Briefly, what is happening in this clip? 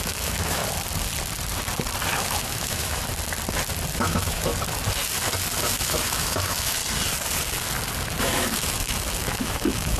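Sausage, vegetables and noodles sizzling as they are stir-fried on a cast-iron cauldron-lid griddle, with a spatula scraping and knocking against the lid now and then.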